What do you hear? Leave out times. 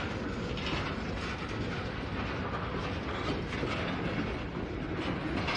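GREX ballast hopper cars of a rock train rolling past close by: a steady rumble of steel wheels on the rails, with scattered clanks and clicks from the wheels and couplers.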